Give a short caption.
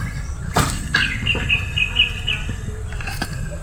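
A coconut husk being pried off an upright husking stake.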